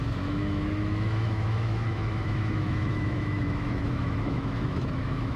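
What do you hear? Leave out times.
Yamaha snowmobile's two-stroke engine running under way on a trail.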